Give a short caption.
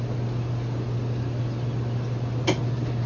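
Steady low hum over a faint even background noise.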